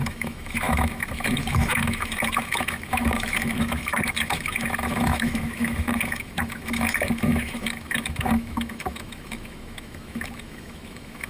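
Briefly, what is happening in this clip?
Water splashing and lapping against a sea kayak's hull as it is paddled, in irregular splashes.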